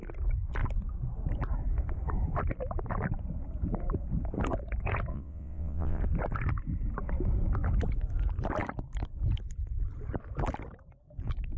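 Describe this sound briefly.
Seawater sloshing, gurgling and splashing against a camera housing as it dips in and out of the waves beside a boat hull, with many sharp splashes over a steady low rumble.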